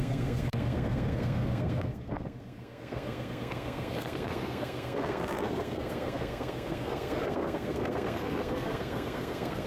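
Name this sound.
ship engine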